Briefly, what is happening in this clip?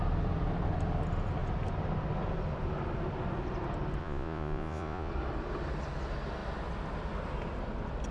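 Deep, steady engine drone.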